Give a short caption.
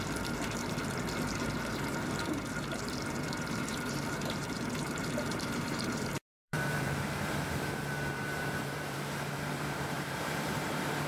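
Steady drone of a boat's diesel engine mixed with rushing water and wind noise, heard from aboard a vessel running alongside.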